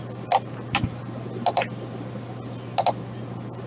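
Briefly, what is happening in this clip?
Scattered sharp clicks at a computer, about eight in all, several in quick pairs, over a faint steady low hum.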